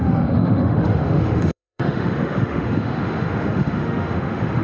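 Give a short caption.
Jet airliner climbing out after takeoff, a Boeing 757: a loud, steady rumble of its engines at takeoff thrust.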